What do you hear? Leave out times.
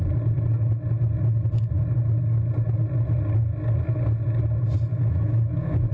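Loud, steady wind rumble on the microphone of a camera riding on a road bike at racing speed.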